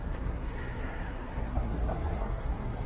Ascolto il tuo cuore, città. I listen to your heart, city. Several chapters **SCROLL DOWN FOR ALL RECORDINGS ** - Morning (far) walk AR-II with break in the time of COVID19 Soundwalk
"Morning (far) walk AR-II with break in the time of COVID19" Soundwalk
Chapter CXVIII of Ascolto il tuo cuore, città. I listen to your heart, city
Friday, August 14th, 2020. Walk to a (former borderline far) destination; five months and four days after the first soundwalk (March 10th) during the night of closure by the law of all the public places due to the epidemic of COVID19.
Round trip where the two audio files are joined in a single file separated by a silence of 7 seconds.
first path: beginning at 10:51 a.m. end at 11:16 a.m., duration 25’02”
second path: beginning at 03:27 p.m. end al 03:54 p.m., duration 27’29”
Total duration of recording 00:52:38
As binaural recording is suggested headphones listening.
Both paths are associated with synchronized GPS track recorded in the (kmz, kml, gpx) files downloadable here:
first path:
second path:
Go to Chapter LX, Wednesday, April 29th 2020 and Chapter CXVIII, Thursday July 16th 2020: same path and similar hours.
Piemonte, Italia